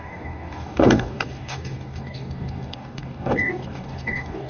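A car door shuts with one loud thump about a second in, followed by small clicks and jingles of keys. A low steady hum runs underneath, and two short high beeps sound near the end.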